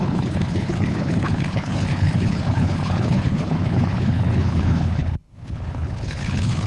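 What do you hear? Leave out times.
Off-road competition buggy's engine running hard at high revs as it climbs a steep sand hill.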